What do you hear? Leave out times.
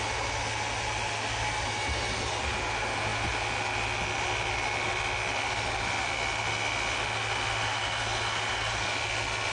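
Electric hair clipper running steadily while cutting short hair around the back and side of the head, a continuous motor buzz with a thin steady whine.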